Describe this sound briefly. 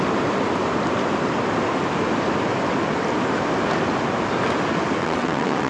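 River rapids rushing steadily over boulders: an even, unbroken rush of whitewater.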